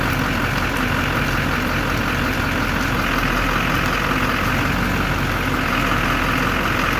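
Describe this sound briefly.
The 2005 GMC C4500's Duramax 6.6-litre V8 turbodiesel running steadily near idle as the truck creeps forward and back in gear.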